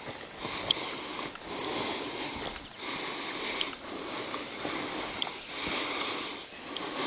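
A person breathing hard close to the microphone, one long breath about every second or so, with short pauses between breaths.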